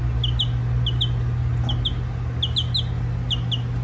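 Baby chick, about nine or ten days old, peeping: short high peeps, mostly in twos, a pair a little under every second.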